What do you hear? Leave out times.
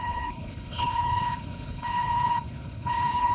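Electric suburban local train running past close by.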